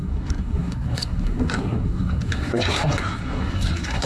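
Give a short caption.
Small water splashes and drips at the side of a plastic fishing kayak as a freshly caught crappie is handled in the water, with many small scattered clicks and knocks of fishing gear being handled.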